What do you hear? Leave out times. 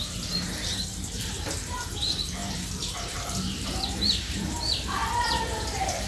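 Small birds chirping on and off, short high chirps that drop in pitch, over faint background noise and a faint low hum.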